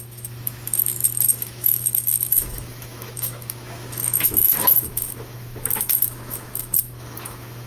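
Light metallic jingling in several short bursts, with scattered clicks, over a steady low hum.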